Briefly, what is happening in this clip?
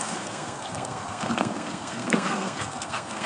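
Footsteps crunching irregularly through thin snow.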